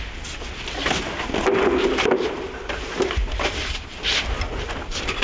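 Wooden furniture panels knocking and scraping as they are handled and loaded into a car, with irregular knocks and clicks.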